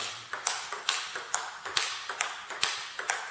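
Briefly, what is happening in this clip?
Table tennis rally.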